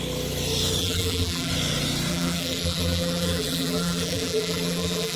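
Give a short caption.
An engine running steadily at one constant speed.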